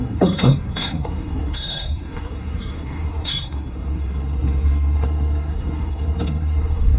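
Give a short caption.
A glass balustrade panel being handled into its metal fittings.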